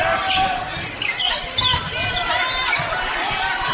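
Game sound on a basketball court: a ball bouncing on the hardwood against steady crowd chatter in the gym.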